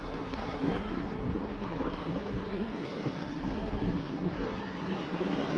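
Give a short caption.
Sea waves breaking and washing up the shore right around the microphone.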